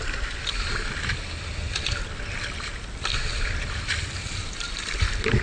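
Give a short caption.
Kayak paddle strokes.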